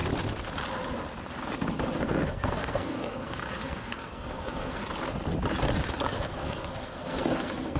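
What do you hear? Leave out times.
Mountain bike riding fast down a dirt trail covered in dry leaves: tyres rolling over leaves and dirt, and the bike knocking and rattling over bumps in many sharp clicks. Wind buffets the microphone throughout, swelling and easing with the bike's speed.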